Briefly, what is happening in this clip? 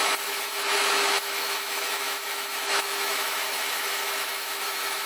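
HVLP gravity-feed spray gun (DeVilbiss Tekna ProLite, 1.4 fluid tip, about 25 psi) hissing as it sprays a coat of black-tinted 2K polyurethane primer, louder in stretches, over a faint steady hum.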